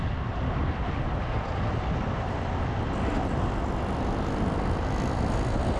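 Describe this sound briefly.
Steady road and traffic noise from a vehicle driving in city traffic, with heavy low wind rumble on the microphone.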